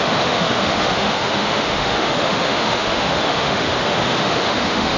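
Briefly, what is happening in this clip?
Steady rushing of a swollen, fast-flowing river in flood.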